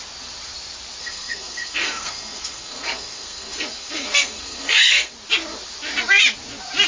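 Mame shiba puppy giving a string of short, high-pitched whines and yelps. The loudest call comes about five seconds in.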